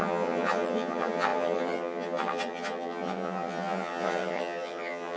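A few sharp clicks and knocks as a wall-mounted flat-screen TV is gripped and shifted by hand, over a steady hum.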